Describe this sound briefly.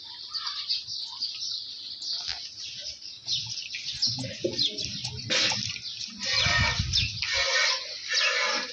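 A calf drinking water from a trough, the sucking and lapping of water at its muzzle, with small birds chirping continually.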